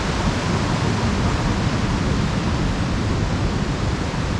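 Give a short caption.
Waterfall and rapids rushing: a steady, even sound of falling water that holds unchanged throughout.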